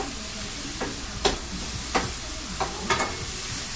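Garlic and green onion frying in a pan on a gas stove over turned-up heat, a steady sizzle. A utensil clicks sharply against the pan about three times as it is stirred.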